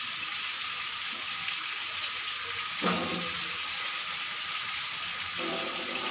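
Pangas fish frying in a pan of oil and spice paste, a steady sizzle, with a short louder noise about three seconds in.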